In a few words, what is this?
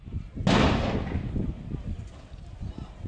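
tear gas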